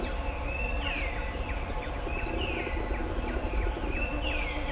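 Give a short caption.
Birds calling.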